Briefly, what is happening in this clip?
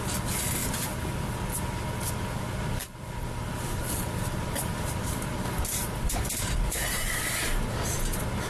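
Steady low electrical hum with scattered brief rustles and taps from hands and clothing moving while a person signs.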